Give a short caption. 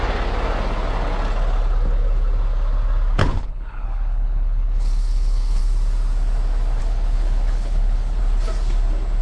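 Semi-truck diesel engine idling with a steady low rumble.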